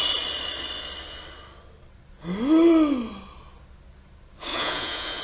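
A man taking a long, loud breath, then a short voiced sigh that rises and falls in pitch about two and a half seconds in, and another breath near the end.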